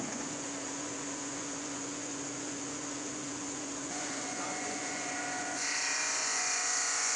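Granite cutting machine's water-cooled circular saw running as it cuts a granite slab: a steady machine whine over the wash of coolant water. It grows louder and brighter about five and a half seconds in.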